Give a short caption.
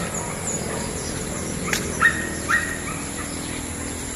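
Outdoor rural ambience with scattered bird calls.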